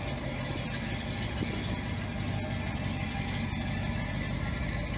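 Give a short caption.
A 1967 Mustang Shelby GT500 'Eleanor' V8 running steadily as the car drives along the road.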